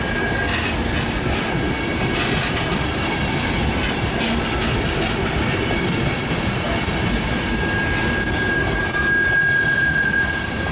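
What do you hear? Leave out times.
Intercity passenger train running past on the tracks: a steady rumble of wheels on rail.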